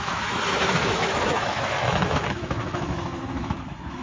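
Drift cars going past sideways at high revs, engines and screeching tyres together, louder over the first two seconds and then easing into a steadier engine note.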